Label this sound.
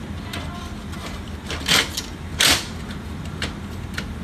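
printer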